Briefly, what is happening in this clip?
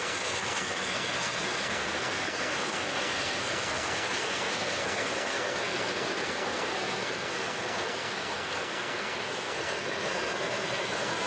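Loaded covered hopper cars of a grain train rolling past at speed, a steady loud rumble of steel wheels on the rails.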